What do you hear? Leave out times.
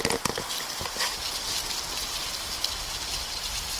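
Bicycle tyres rolling over dry fallen leaves on a dirt trail, a steady crackle with small ticks, over a low rumble of wind on the microphone.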